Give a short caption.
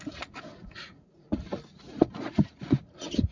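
A fish being unhooked and handled in a small boat: scattered clicks and knocks.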